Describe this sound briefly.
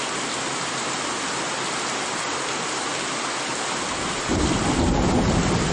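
Steady heavy rain with rolling thunder.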